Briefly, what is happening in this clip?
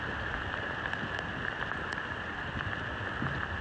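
A mob of sheep walking over dirt, their hooves making a steady pattering shuffle under a constant high hiss.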